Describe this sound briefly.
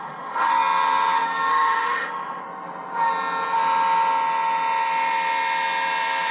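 Lionel RailSounds 5.0 sound system in an O-gauge model DDA40X diesel locomotive playing its diesel air horn sound in five blasts, the third one long, through the model's speaker.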